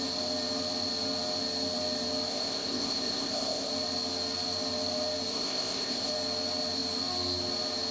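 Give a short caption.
Flex CNC mill spindle driving an end mill along a shaft under flood coolant, cutting a keyway: a steady high whine over the cutting and coolant noise.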